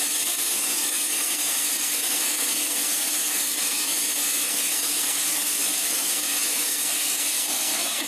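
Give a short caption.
Electric blender motor running at full speed, blending milk, yogurt, sugar, cashews and ice into lassi.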